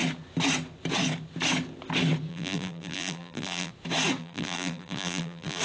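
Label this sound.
hoof rasp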